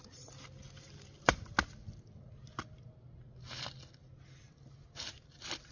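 Dry sticks of firewood being handled and stacked: two sharp wooden cracks in quick succession about a second in, then scattered softer knocks and scrapes.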